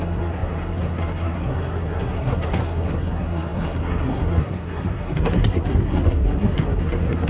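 Ride-on miniature railway train running along its track: a steady low drone with rattling and clicking from the open carriages and wheels, growing rougher and a little louder about five and a half seconds in.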